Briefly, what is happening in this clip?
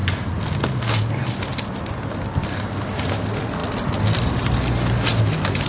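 A thick stack of paper crackling and tearing as it is bent back and forth in the hands.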